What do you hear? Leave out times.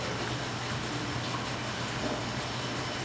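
Steady rushing background noise with a low hum, with a few sharp clicks of a knife against a plastic cutting board as a squid is sliced for sashimi.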